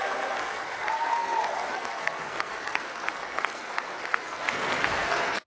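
Large audience applauding steadily as a guest walks on stage. The sound cuts out for a moment near the end.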